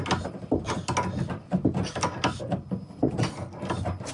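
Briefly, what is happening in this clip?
An adjustable wrench and hands working on the metal pipe fittings of a shower valve, tightening a union nut: irregular clicks, taps and light knocks of metal on metal, with handling rustle in between.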